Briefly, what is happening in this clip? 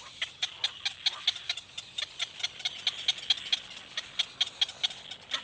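Cormorant chicks begging in the nest.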